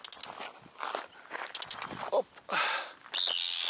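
Arctic tern making alarm calls as it dives at an intruder near its nest: quick rattling series of clicks in the first half, then two louder harsh cries in the second half.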